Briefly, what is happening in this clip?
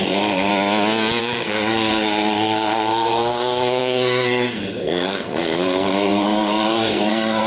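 Small two-stroke gas engine of a 1/5-scale RC monster truck, revved up and down over and over as it drives.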